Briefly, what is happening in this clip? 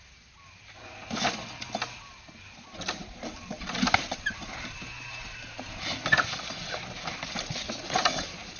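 An elephant playing with hanging rubber tyres.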